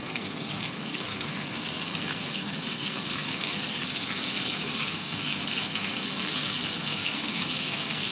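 Chicken tikka leg pieces sizzling as they shallow-fry in hot oil in a frying pan: a steady hiss that grows a little louder.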